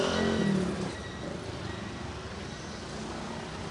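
Street traffic: a motorbike engine passes close by, loudest in the first second, then a steady hum of traffic.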